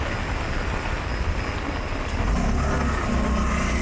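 Rainy street ambience with a steady hiss throughout; about halfway through, a motor vehicle's engine comes close and its low rumble grows louder.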